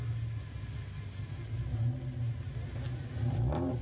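A lowered Toyota sedan with a loud aftermarket exhaust creeps along with a deep, steady low rumble. About three and a half seconds in, the driver blips the throttle once in a short, sharp rev.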